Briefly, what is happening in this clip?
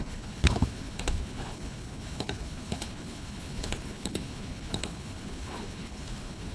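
Computer keyboard keys and mouse buttons clicking at an irregular pace.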